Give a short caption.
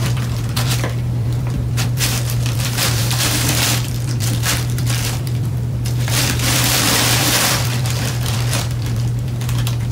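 Plastic shopping bags crinkling and rustling in irregular bursts as a cat paws and rolls on them.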